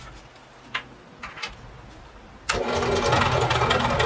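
A few light taps, then about two-thirds of the way through a click as a benchtop drill press's motor is switched on, and it runs steadily.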